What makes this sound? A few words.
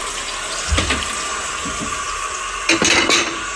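kitchen tap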